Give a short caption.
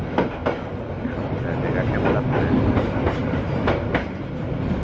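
Passenger train rolling slowly, a steady rumble from the carriage with irregular clacking of the wheels over the rail joints.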